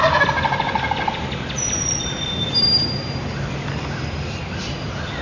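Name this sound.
turkey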